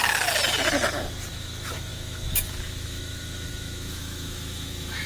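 Handheld cut-off tool spinning down after a brief burst: a loud whine that falls steadily in pitch over about a second, under a steady low hum. A single sharp click comes about two seconds in.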